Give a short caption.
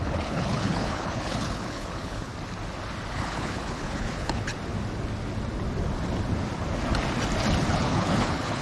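Sea swells washing and breaking against a rocky shoreline, rising and easing in surges, with wind buffeting the microphone.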